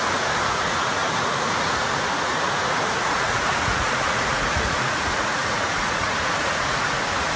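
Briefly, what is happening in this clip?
Mountain river rushing over rocks in white-water rapids, a steady unbroken hiss of water.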